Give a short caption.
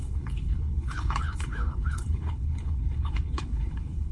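A man chewing a mouthful of pot roast and baked potato, with small clicks and scrapes of a plastic fork in a plastic bowl, over a low steady hum.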